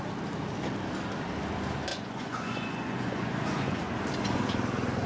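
Busy street ambience: steady traffic noise with a few short, sharp clicks and taps scattered through it.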